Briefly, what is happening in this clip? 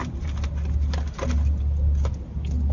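Eating sounds: a plastic fork clicking and scraping in a plastic takeout container, and chewing.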